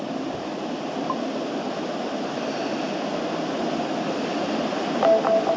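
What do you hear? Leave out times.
Steady room hiss, like a fan or air-conditioner running.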